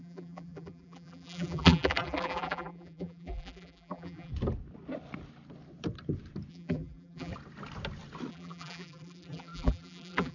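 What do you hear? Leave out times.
Knocks, clicks and rattles of a landing net and fishing rod being handled against a plastic fishing kayak's hull.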